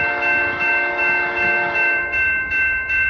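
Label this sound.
train horn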